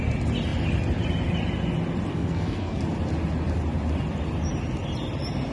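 Steady low outdoor background rumble with a few faint, short high chirps about half a second to one and a half seconds in and again near the end.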